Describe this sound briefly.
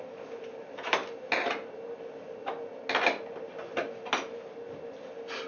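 Cut maple pieces being picked up and set down on a CNC router's MDF spoilboard: a series of irregular sharp wooden knocks and clatters.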